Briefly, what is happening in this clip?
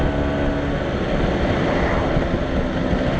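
Vintage Vespa scooter's two-stroke engine running at a steady cruise, heard from the rider's seat with wind rush.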